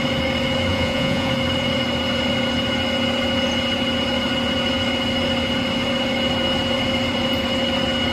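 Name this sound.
lathe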